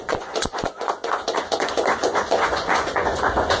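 Audience applauding: a small crowd's individual hand claps, dense and irregular, starting abruptly.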